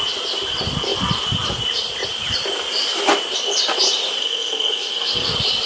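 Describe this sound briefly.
Insects buzzing steadily in a high drone.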